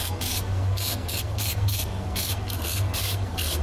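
Aerosol can of Easy-Off Fume Free oven cleaner sprayed onto a wire oven rack in short repeated bursts, about two or three a second. A steady low hum runs underneath.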